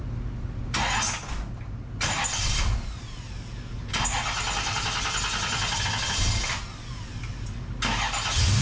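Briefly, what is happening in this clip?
Small-block V8 of a 1969 Chevelle catching with a short rev after several brief rushes of noise.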